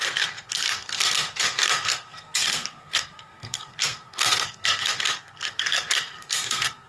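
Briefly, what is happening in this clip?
Plastic speed cube being turned rapidly by hand.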